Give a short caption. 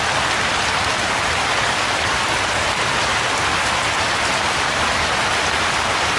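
Soft, steady rain falling on a pond's surface and the grass and shrubs around it, an even hiss with a few sharper drop ticks.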